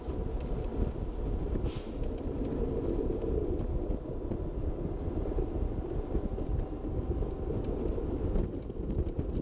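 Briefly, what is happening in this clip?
Mack Granite diesel plow truck driving with its wing plow down, heard from outside the cab: a loud, steady rumble of engine, wind and snow rushing off the plow.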